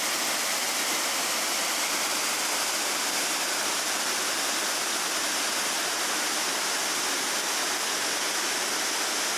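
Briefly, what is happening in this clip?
A big waterfall with several strands plunging into a pool: a steady, unbroken rush of falling water.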